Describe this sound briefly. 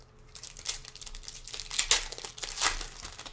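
A few separate sharp clicks.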